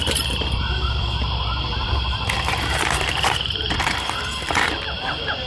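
Metal bangles and bracelets clinking and rattling as a hand rummages through a box of costume jewelry, with the sharpest clinks around three seconds in. Faint repeated chirping and a steady high-pitched tone run underneath.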